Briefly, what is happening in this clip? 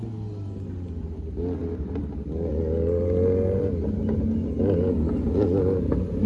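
Several motorcycles running at low speed, their engine pitch rising and falling as the riders blip the throttles.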